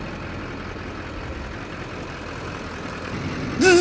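Pickup truck engine idling steadily, with a short loud hiss carrying a tone near the end.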